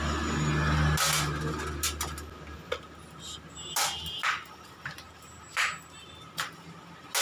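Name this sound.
impact wrench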